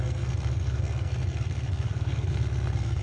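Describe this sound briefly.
Demolition derby car's engine with open exhaust stacks, heard from inside the gutted cabin, running at low revs as the car drives slowly.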